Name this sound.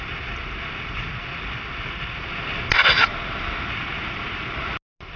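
wind noise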